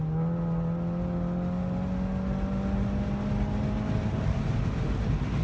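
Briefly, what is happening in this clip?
2015 VW GTI Mk7's turbocharged 2.0-litre four-cylinder, fitted with a Golf R turbo, heard from inside the cabin pulling at full throttle in third gear.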